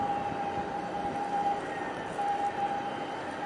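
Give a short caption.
Steady hum of a large ship's machinery with a constant high whine, over wind and water noise.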